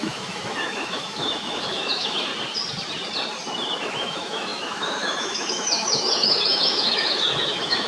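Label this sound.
songbird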